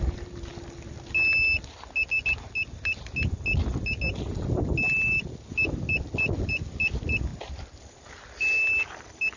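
Electric scooter beeping in a quick run of short beeps, about three a second, broken by a few longer beeps, over low rumbling handling and wind noise. The scooter has just cut out and powered off.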